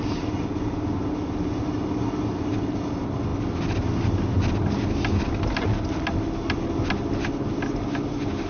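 Car driving up a mountain road, heard from inside: steady engine and road rumble with a level hum and a few light ticks. The rumble drops away just before the end.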